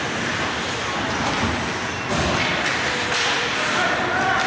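Ice hockey game sounds in a rink: sharp thuds and knocks of sticks, puck and boards, two standing out in the second half, over a steady wash of noise, with distant voices calling near the end.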